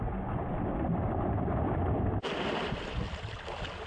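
Shallow lake water splashing and sloshing around a camera held at the water's surface as a child splashes through it, with a heavy low rumble of water and wind on the microphone. The sound is muffled for the first two and a half seconds, then turns brighter.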